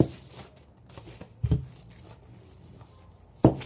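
Chapati dough being kneaded by gloved hands on a floured wooden board: three dull knocks, the last the loudest, with soft rustling between them.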